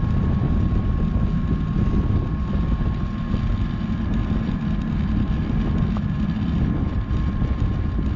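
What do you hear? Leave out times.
Wind rushing and buffeting over an action camera's microphone on a bicycle coasting fast downhill, a steady rumble that gusts up and down, with a thin steady whine above it.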